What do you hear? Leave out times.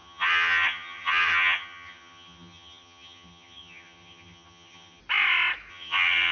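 A crow cawing.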